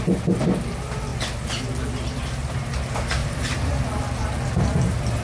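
Butter melting in a wok over a gas flame, sizzling with scattered small pops and crackles. Four quick low thuds sound right at the start, and one more about five seconds in.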